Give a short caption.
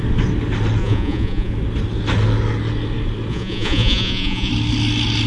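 John Deere 4955 tractor's six-cylinder diesel engine running steadily under load while pulling a Krone BigPack large square baler as it presses straw bales.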